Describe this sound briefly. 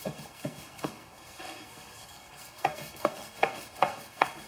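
Thin wooden rolling pin knocking and rolling on a wooden board as dumpling wrappers are rolled out by hand: scattered wooden taps.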